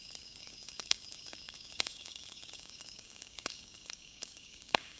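Firewood burning in a fire pit, crackling with sharp, irregular pops about once a second, the two loudest near the end, over a steady high chirping of insects.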